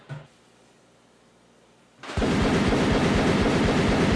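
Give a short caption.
A short laugh.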